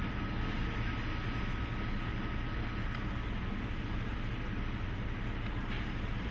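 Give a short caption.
Steady engine noise from forklifts working around a box truck during a load-out.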